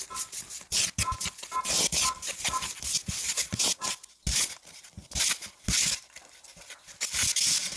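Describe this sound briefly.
A hand mixing and kneading flour and water into a stiff dough in a bamboo bowl: irregular knocks of hand and dough against the bowl, with squelches and longer scraping, rubbing stretches as the dough is pressed and dragged around the bowl.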